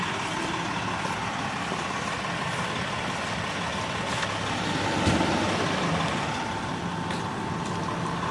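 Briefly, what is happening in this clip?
Fire truck engine idling: a steady low hum with a faint steady whine above it, under a haze of outdoor noise.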